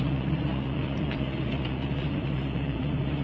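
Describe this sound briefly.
A boat's engine running steadily with a constant drone, while crabs being handled at a stainless steel sorting tray make occasional sharp knocks and clatters.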